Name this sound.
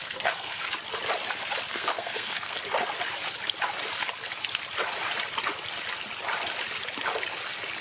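water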